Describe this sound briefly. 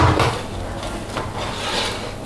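Plastic spatula scraping and knocking against a nonstick electric griddle as large pancakes are lifted and flipped over.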